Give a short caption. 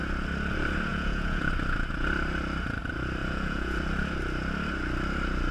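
Sport ATV engine running under way, the sound swelling several times as the throttle is opened and easing off between.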